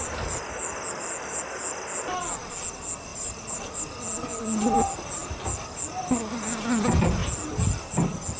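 Crickets chirping steadily at night, an even high chirp about three times a second, with a few soft thumps and rustles in the second half.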